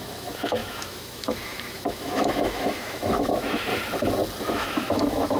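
Leatherman Rebar multi-tool's wire cutters biting into a thick insulated copper appliance cord: several sharp clicks with creaking and rustling of the tool and cord in between, as one side of the cord is cut through.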